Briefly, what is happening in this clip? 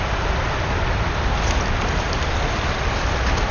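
Steady wind rumble on the microphone over the rush of shallow river riffles.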